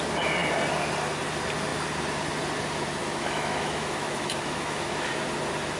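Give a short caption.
2003 Jeep TJ engine idling steadily, heard from inside the cabin as a low hum.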